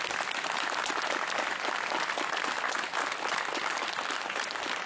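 A large crowd applauding: many hands clapping densely and steadily.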